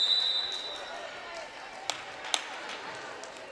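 An official's whistle sounds one steady, high note for about a second. A volleyball then bounces twice on a hardwood gym floor, two sharp smacks about half a second apart.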